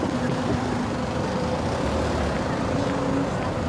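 City street traffic noise: a steady wash of passing cars, with brief indistinct voices.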